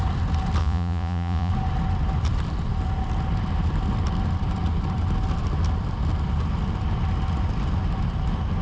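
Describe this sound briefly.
Steady wind rumble on a bike-mounted action camera's microphone while a road bike is ridden at race speed. A faint steady whine and a few light clicks run under it.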